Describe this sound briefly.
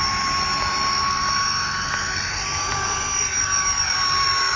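Copter X 250 electric RC helicopter flying.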